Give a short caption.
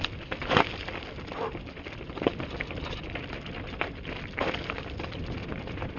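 Mountain bike rolling downhill over a rocky, gravelly dirt trail: tyres crunching on loose stones and the bike rattling over bumps, with sharp knocks throughout.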